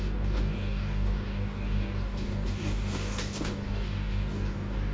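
Steady low electrical hum of a running kitchen appliance, with scattered light clicks and knocks of kitchen handling.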